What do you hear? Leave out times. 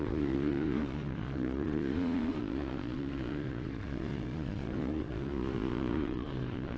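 KTM 450 SX-F's single-cylinder four-stroke engine heard on board while it is ridden hard on a dirt motocross track, its pitch rising and falling over and over as the throttle is opened and shut.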